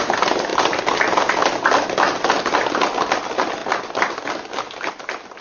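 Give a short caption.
Applause.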